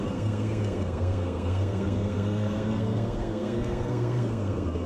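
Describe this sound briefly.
Small two-stroke moped engines racing, the pitch rising and falling repeatedly as the rider opens and shuts the throttle through the corners.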